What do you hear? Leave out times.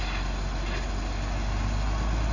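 A heavy truck's diesel engine running steadily.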